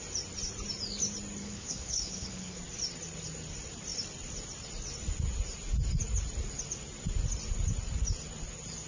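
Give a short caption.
Steady high-pitched insect chorus, pulsing evenly.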